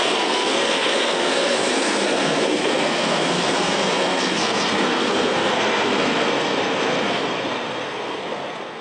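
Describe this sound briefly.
Boeing 727-200 freighter's three JT8D turbofan engines passing low overhead on final approach.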